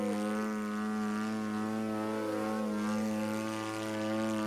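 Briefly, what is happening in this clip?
50cc two-stroke gasoline engine of a large radio-controlled Edge 540T aerobatic plane running at a steady, high throttle, its pitch rising and falling slightly as the plane hovers and climbs on its propeller.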